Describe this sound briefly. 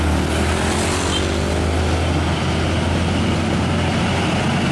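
Diesel engine of a Mercedes-Benz Actros tractor-trailer running as the truck turns and pulls past, a steady deep drone over road traffic noise.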